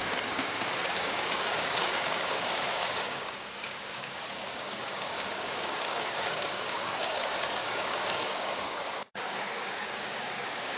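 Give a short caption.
OO gauge model train, a steam locomotive hauling coaches, running along the track: a steady rushing rumble of the motor and wheels on the rails.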